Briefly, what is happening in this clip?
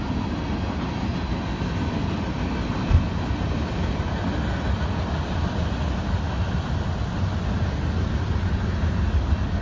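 Covered hoppers and tank cars of a freight train rolling past, a steady rumble of wheels on rails.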